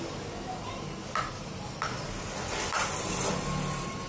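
Three sharp, crisp crunches of a slate cube being bitten, roughly a second apart.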